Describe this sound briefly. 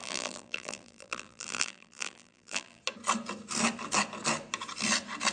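Narrow-bladed Japanese carving knife (kuri kogatana) paring shavings from a wooden cup's handle: a rapid run of short, dry scraping cuts, with a couple of brief pauses.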